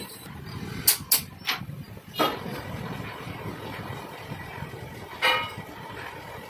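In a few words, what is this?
lathe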